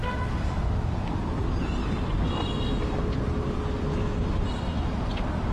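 Steady rumble and hiss of city street traffic at a busy crossing, with a few faint, brief higher-pitched sounds over it.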